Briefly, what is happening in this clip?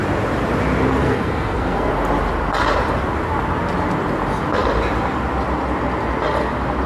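Steady city street traffic noise, a low rumble of passing vehicles.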